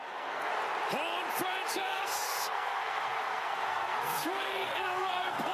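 Stadium crowd at an AFL match cheering a goal, a steady roar throughout, with a man's voice calling out over it twice.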